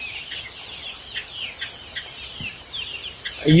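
Birds chirping faintly: a string of short, high calls, each sliding downward.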